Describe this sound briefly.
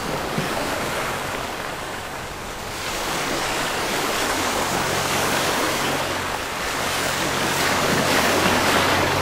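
Ocean surf.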